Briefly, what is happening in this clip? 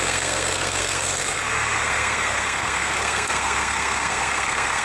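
Valtra tractor's diesel engine running steadily while it powers the crane and grapple.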